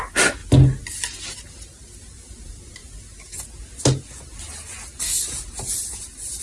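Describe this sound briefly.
Oracle cards being handled on the reading table.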